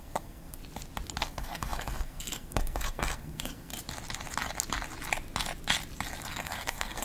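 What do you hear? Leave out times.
A small utensil stirring thick royal icing and red food colouring in a ceramic bowl: quick sticky scrapes and ticks against the bowl.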